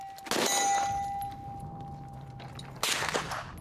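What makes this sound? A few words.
gunshots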